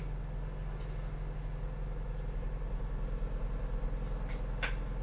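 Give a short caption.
A steady low electrical hum from running equipment.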